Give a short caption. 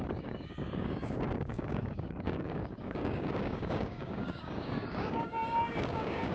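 Spectators shouting and yelling during a horse race, with wind rumbling on the microphone.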